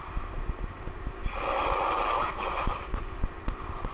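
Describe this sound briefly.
A person snoring steadily in deep sleep, heard over a phone call.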